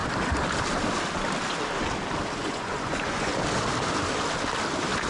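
Sea surf washing and breaking against the rocks in a steady rush, with wind buffeting the microphone.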